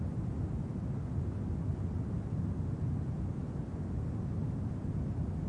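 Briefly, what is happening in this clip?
Steady pink noise: an even, unchanging hiss weighted toward the low end.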